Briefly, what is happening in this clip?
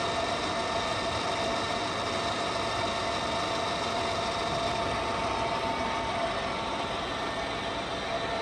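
Csepel RF 50/1250 radial arm drill running with its spindle turning under power feed, set to travel in the backward direction.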